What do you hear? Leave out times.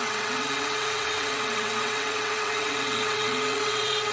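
Harbor Freight router on an MPCNC spinning a dull two-flute upcut spiral bit and cutting into an aluminium plate with a steady, loud whine that doesn't sound great.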